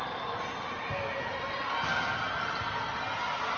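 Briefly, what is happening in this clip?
Volleyball gym ambience: crowd chatter and calls echoing in the hall.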